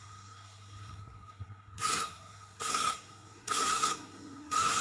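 Food processor's brushed universal motor, bare on the bench with its cooling fan, switched on in four short runs about a second apart from about two seconds in, each a whirring whine with a hiss. A steady low hum sits between the runs. The motor has a faulty armature, behind its slow running and heavy sparking at the carbon brushes.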